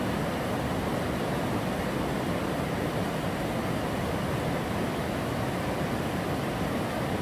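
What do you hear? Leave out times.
Mountain stream rushing over boulders and small rapids.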